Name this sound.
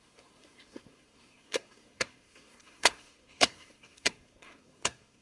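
chopping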